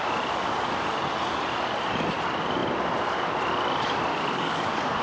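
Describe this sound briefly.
Steady rushing noise of wind and road traffic.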